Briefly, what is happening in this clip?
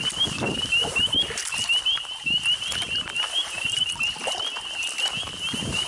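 A dense chorus of small frogs calling in a high, continuous mass of short peeps.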